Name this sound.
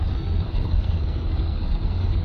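car interior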